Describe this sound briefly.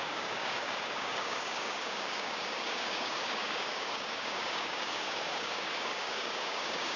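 Rocky mountain creek rushing and splashing over boulders in small cascades: a steady roar of running water.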